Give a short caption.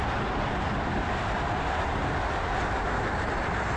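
Steady rush of wind and road noise from a road bike ridden at speed, with car traffic passing alongside on the road.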